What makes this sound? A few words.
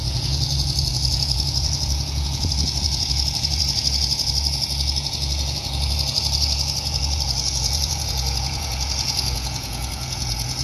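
diesel locomotive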